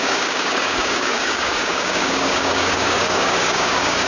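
Steady, even rushing noise with no distinct events. A faint low hum joins it about one and a half seconds in.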